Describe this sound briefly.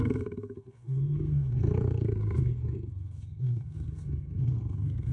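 A lion roaring.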